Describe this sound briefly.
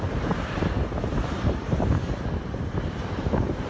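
Train passing close by: a steady heavy rumble of wheels on the rails, with many irregular knocks and clatters as the wheels run over the track.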